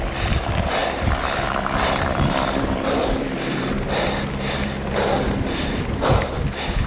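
Wind rushing over the microphone with a mountain bike's knobby tyres rolling fast over loose gravel, the noise pulsing a few times a second.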